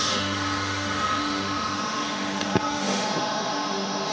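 Small electric motor of a homemade model helicopter running with a steady buzz, with one sharp click a little past halfway.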